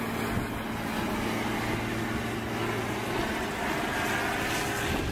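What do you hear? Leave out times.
Heavy diesel engine of snow-clearing machinery running steadily under load, a constant low drone.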